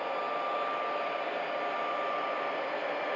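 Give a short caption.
Three-unit lash-up of O scale three-rail MTH model diesel locomotives running past, a steady rumble of their simulated diesel engine sound mixed with the wheels and motors on the track, with a steady high hum running through it.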